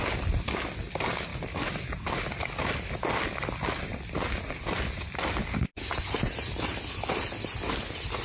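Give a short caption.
A hiker's footsteps crunching on a gravel and dirt road at a steady walking pace.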